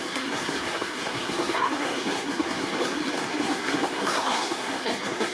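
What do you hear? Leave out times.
Train rolling past, its wheels clattering steadily over the rails.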